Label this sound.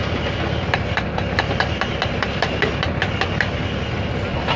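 hammer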